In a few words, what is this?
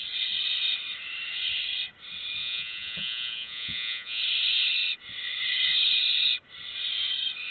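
barn owl chick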